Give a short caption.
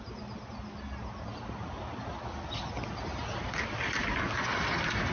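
A sliding screen door being unlatched and slid open on its track: a few sharp clicks.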